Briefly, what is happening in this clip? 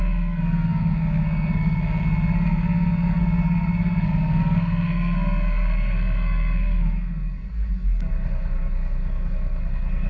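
Parker 750 Baltic RIB's engine running at speed with a whining pitch that wavers slightly.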